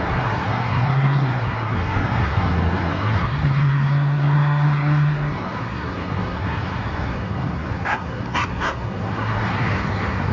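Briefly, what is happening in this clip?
Steady highway traffic passing below: tyre hiss and engine noise from a stream of cars. Car horns toot over it in short beeps a few times.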